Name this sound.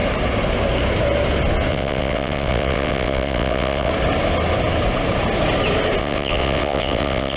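traffic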